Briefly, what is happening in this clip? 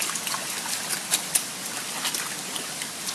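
Light rain falling: a steady hiss with scattered ticks of drops landing.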